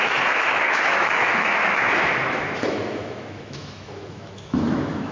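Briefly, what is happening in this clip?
Spectators clapping for a won point in a table tennis match.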